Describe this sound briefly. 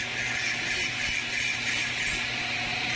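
Stick (shielded metal arc) welding: the electrode's arc crackles and hisses, full of fine pops.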